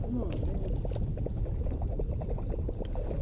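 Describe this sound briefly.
Steady wind rumble on the microphone and water lapping against the hull of a fishing boat, with a few brief low voices.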